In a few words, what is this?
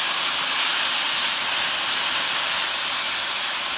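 steam locomotive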